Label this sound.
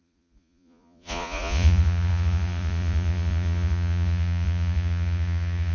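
car engine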